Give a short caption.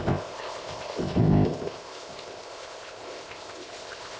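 Chicken karahi simmering in a wok over a gas flame: a steady sizzling, bubbling hiss with faint crackles.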